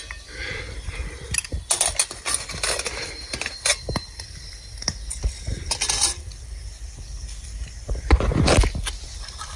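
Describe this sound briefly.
Scattered clinks, taps and scrapes of aluminium camp cookware and a Trangia alcohol stove being handled.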